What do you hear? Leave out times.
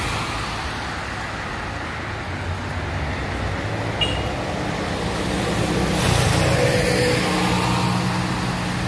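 Road traffic: a steady rumble of cars, with several vehicles driving past, each one swelling louder and fading.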